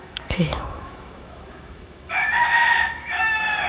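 A fowl crowing once in the background: a drawn-out call in two parts, starting a little after two seconds in, the second part falling away at its end. A couple of faint clicks come in the first second.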